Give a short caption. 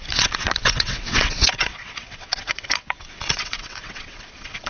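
Clicks, scrapes and rubbing of hands and clothing against a body-worn camera while a striped bass is landed over a pier railing.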